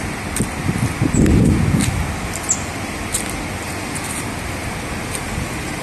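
Footsteps on concrete and handling bumps picked up by a phone's built-in microphone: a few scattered light taps and a brief low rumble in the first two seconds, then only a steady faint outdoor hiss.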